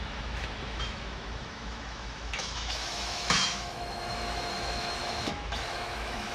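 Cordless grease gun's motor running with a steady whine in two stretches, stopping briefly about five and a half seconds in, as grease is pumped into the front loader's pivot fittings. A sharp knock about three and a half seconds in.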